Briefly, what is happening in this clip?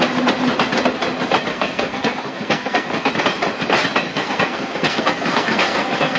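Stainless-steel electric commuter train cars passing close by, wheels clicking rapidly over the rail joints.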